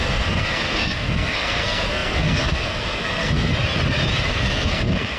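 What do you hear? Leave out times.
Wind gusting on the microphone in irregular low rumbles, over a steady wash of sound from a seabird colony on sea cliffs.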